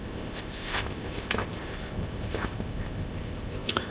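Near-quiet room with a few faint, brief rustles and light ticks of handling, and a sharper click just before the end as a hand reaches the airsoft pistol slide.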